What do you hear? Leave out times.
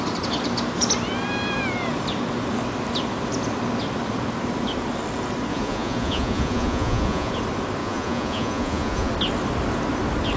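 Kittens mewing, short high calls repeated a number of times while they nurse, over steady outdoor background noise.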